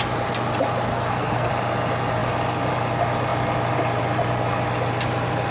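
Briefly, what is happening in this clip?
Steady hum of aquarium pumps and filters running, with water trickling and bubbling and a few faint clicks.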